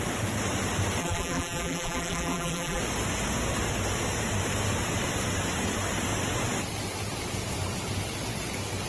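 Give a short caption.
Steady rush of a mountain stream's water spilling over stone ledges and small falls.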